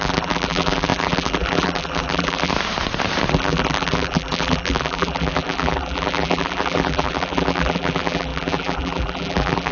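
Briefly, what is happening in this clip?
Heavy rain falling, with a dense run of separate drops hitting close by.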